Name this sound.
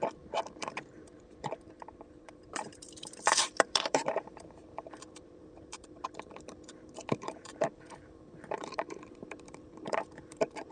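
LEGO bricks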